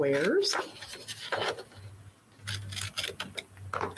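Construction paper rustling and scraping as it is handled, in a few short crisp strokes over a faint low hum.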